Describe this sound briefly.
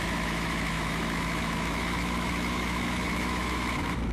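Farmall M pulling tractor's engine running at full throttle under load, loud and steady.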